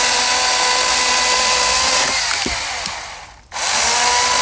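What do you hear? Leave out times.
Husqvarna 350i battery chainsaw's electric motor and chain running in regular (non-boost) mode while cutting a dead limb. Three trigger pulls.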